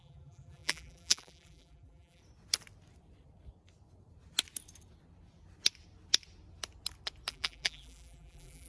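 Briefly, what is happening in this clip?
Copper-tipped billet striking the edge of a hand-held jasper spall in flint-knapping percussion, knocking off flakes while bifacing: a series of sharp, unevenly spaced clicks.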